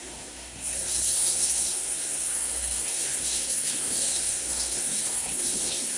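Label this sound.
faucet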